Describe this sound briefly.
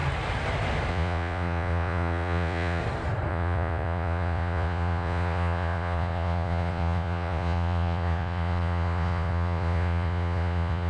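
Mirage volcano show erupting: a loud, steady low rumble.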